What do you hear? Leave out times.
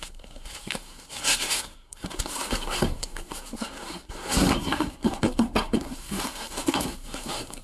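A cardboard case sealed with packing tape being handled and torn open.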